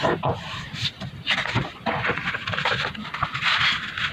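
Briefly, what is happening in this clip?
Origami paper rustling and creasing under fingers as a square sheet is folded and pressed flat, in faint, irregular scrapes and swishes with scattered light ticks.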